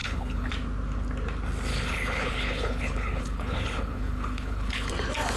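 Close-miked eating sounds: chewing and mouth smacks with small clicks as rice and curry are mixed and eaten by hand. A few sharper clicks come near the end, over a steady low hum.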